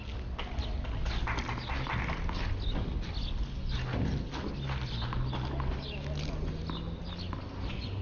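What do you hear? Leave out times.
Tennis rally on a clay court.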